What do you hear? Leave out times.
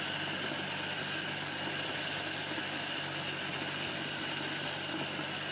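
Homemade mini corn sheller, driven by a reused water-pump electric motor through a V-belt, running steadily with a hum and a high whine as corn cobs are fed in and shelled.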